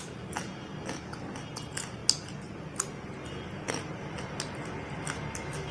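Puffed prawn chips being bitten and chewed: a run of small, irregular, crisp crunching clicks.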